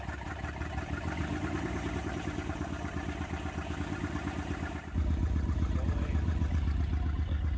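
2006 Honda Pilot's V6 engine running steadily in drive with the car on jack stands, driving the raised wheels. About five seconds in the sound suddenly gets louder, with a stronger low rumble.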